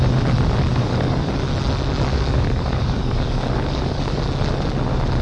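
Steady hum and rush of a camera drone's propellers, with wind on the microphone.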